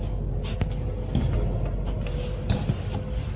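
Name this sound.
footsteps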